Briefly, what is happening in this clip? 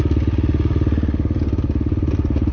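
2023 KTM 350 XC-F's single-cylinder four-stroke engine running hard on the throttle as the dirt bike is ridden.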